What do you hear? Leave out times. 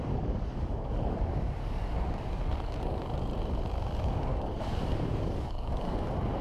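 Loud, steady wind rushing over the microphone of a parachutist descending under an open square canopy.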